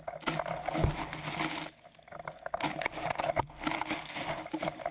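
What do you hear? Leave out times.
GoPro camera in a towed dredge dragging over the seabed underwater: dense scraping and rushing with many knocks and bumps.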